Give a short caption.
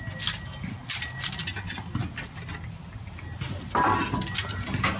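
Light clicks and clinks of small objects being knocked about.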